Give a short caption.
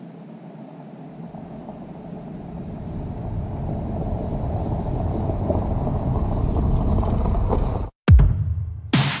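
Jeep Renegade with its 1.0-litre turbo three-cylinder petrol engine driving toward the camera over a leaf-covered forest road. The engine and tyre noise grow steadily from faint to loud.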